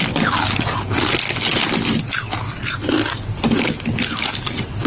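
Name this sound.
ice chewing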